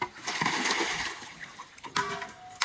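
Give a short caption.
Pool water splashing in two spells, with a few sharp knocks between them.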